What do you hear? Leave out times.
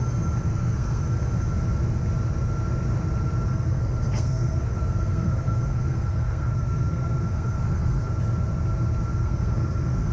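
Steady cabin noise of a Boeing 777-236ER airliner on descent, heard from a window seat over the wing: a deep rumble of engines and airflow with a steady whine on top.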